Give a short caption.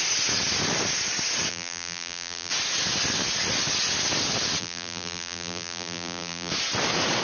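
High-pressure waterjet cutting head starting a cut into a 135 mm thick aluminium alloy block: a loud, steady hiss of the jet with water spraying and splashing out of the cut.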